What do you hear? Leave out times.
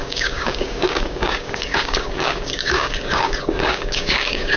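Powdery ice coated in matcha green tea powder being bitten and chewed close to the microphone.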